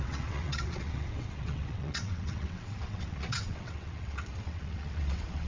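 A few sharp metallic clicks and taps, about four spread over several seconds, as a fitter handles the brass valve fitting of a CNG cylinder, over a steady low hum.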